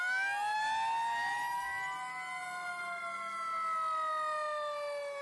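Several fire engine sirens wailing together, their pitches rising in the first second and then sliding slowly down.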